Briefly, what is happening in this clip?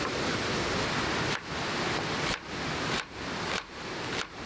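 Steady rushing background noise.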